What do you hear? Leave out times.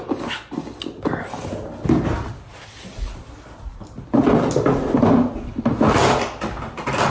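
Handling noise of things being moved about at close range.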